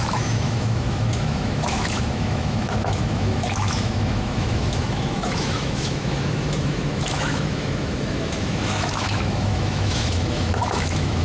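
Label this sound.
filling machine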